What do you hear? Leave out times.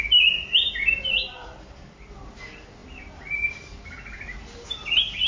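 Caged songbird singing a continuous run of quick chirping, twittering phrases.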